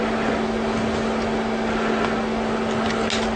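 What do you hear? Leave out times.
Steady low hum of room background.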